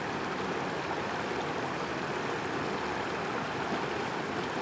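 Steady rush of a mountain creek running over rocks.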